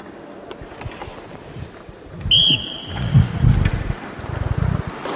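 A whistle blown once, briefly, about two seconds in, the kind a coach uses to start or stop play in a hockey drill. It is followed by a couple of seconds of dull low thumps.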